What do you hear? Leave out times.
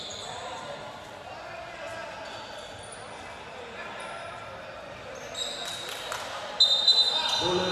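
A basketball game in an echoing gym.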